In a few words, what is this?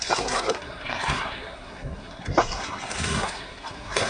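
paddle strokes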